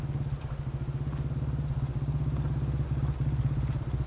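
Small pit dirt bike's single-cylinder engine running steadily at low revs, with an even, rapid putter.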